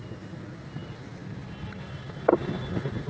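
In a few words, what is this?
sewing machine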